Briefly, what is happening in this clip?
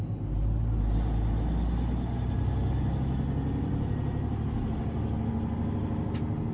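A semi truck's diesel engine heard from inside the cab while driving, a steady low rumble.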